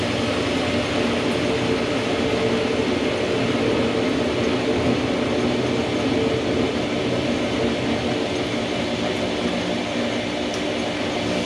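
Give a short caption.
Small metal lathe running with its chuck spinning while a cordless drill turns the feed handwheel to power the cut.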